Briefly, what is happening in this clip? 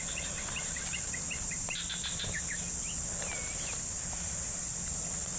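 Steady high chirring of crickets and other insects.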